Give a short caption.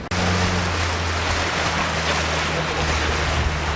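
Boat underway: the engine's steady low hum under loud wind and water rush.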